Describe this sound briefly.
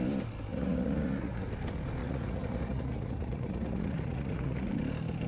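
Two-stroke Husqvarna TX 300 dirt bike engine working hard under the rider. The revs rise and fall again and again as the throttle is opened and closed.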